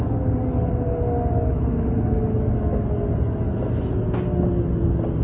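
Electric train heard from inside the passenger cabin: a steady rumble of wheels on rail with the traction motors' whine slowly falling in pitch as the train loses speed. A light click about four seconds in.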